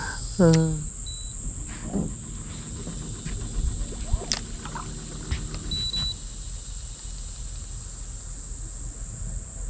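Summer insects, crickets or cicadas, droning steadily in one high pitch. About half a second in there is a short falling vocal sound, and near the middle a single sharp click.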